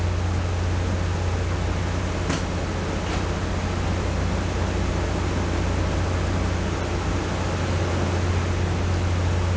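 Steady low drone of a motor yacht's engines running at cruising speed, heard inside the enclosed helm, with an even rushing hiss over it.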